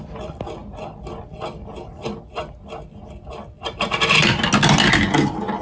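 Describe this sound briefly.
A plastic ball rolling and clattering down a plastic block-built marble run: a running rumble with many small clicks as it goes through the chutes, broken by three louder rattling spells as it drops down stair-step sections and swirls in the funnels.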